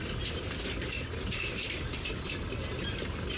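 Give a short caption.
Construction-site ambience of metalwork: frequent metallic clinks, clatters and ratcheting over a steady low rumble.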